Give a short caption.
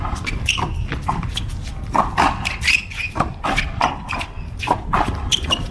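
Racquetball rally on an outdoor concrete court: a quick series of sharp pops as the ball comes off the racquet strings and the concrete front wall, with shoes scuffing on the concrete between shots.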